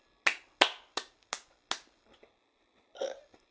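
Five sharp finger snaps in an even rhythm, about three a second, beginning about half a second in. A tail of laughter is heard just before them, and a short vocal sound comes near the end.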